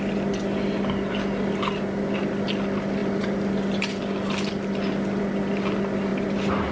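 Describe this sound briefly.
Close-up eating sounds of two people biting into and chewing fried chicken, with many short, sharp clicks and smacks, over a constant low hum.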